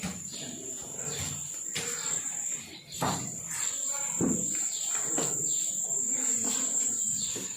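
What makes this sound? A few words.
insect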